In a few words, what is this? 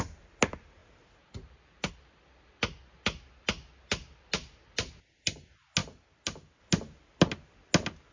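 chopping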